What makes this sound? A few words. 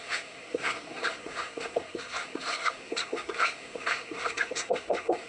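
marker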